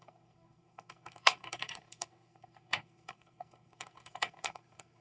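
Stiff clear plastic packaging clicking and crackling as an action figure is pulled and twisted out of its tray, in irregular clusters of sharp clicks starting about a second in.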